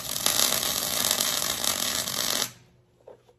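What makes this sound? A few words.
welder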